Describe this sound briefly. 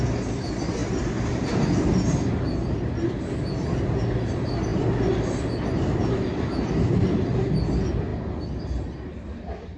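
Freight train rolling past close by: a steady loud rumble of railcars and wheels on the rails, with faint high wheel squeal now and then.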